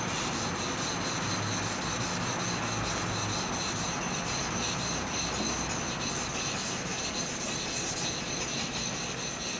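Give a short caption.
Steel gyuto blade stroked back and forth on an Okudo suita Japanese natural whetstone: a steady scraping of repeated strokes.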